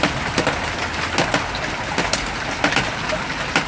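Rainwater dripping: irregular sharp drops, two or three a second, over a faint steady hiss of rain.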